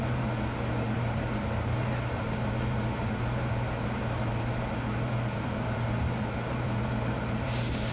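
Steady low hum with a faint even hiss: background room noise with no speech.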